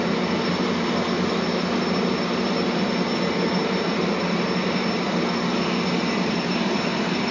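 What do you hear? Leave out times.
Amtrak F59PHI diesel locomotive's 12-cylinder EMD 710 engine running steadily at a standstill, a loud even drone with a thin high whine over it.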